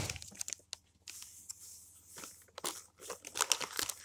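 Paper rustling and crinkling as a large instruction sheet is handled, in a string of short crackles, with a soft bump at the start.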